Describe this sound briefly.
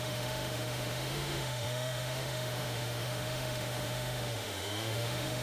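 Two-stroke petrol chainsaw cutting into a large log at full throttle, its engine note sagging and recovering again and again as the chain bites into the wood.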